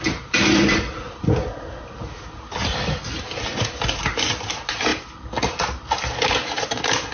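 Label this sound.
food wrapper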